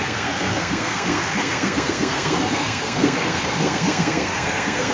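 Steady rushing and bubbling of water from the underwater jets of a shallow pool.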